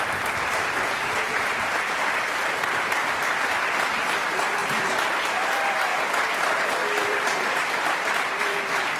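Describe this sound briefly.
Audience applause in an auditorium, a steady, continuous clapping for the whole stretch as the performers take their bows at the close of the concert.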